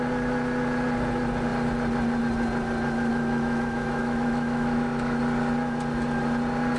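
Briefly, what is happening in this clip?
V8 engine of a historic touring race car running under load, heard from inside the cabin.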